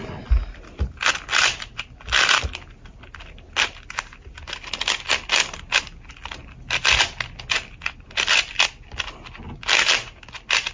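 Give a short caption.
MoYu AoSu 4x4 speedcube being turned fast in a speedsolve: rapid bursts of plastic clicks and clacks as the layers turn, broken by short pauses.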